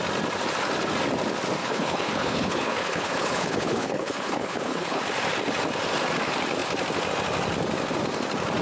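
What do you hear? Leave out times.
Engines of farm machines working a flooded rice paddy, running steadily with a fast, uneven rattle.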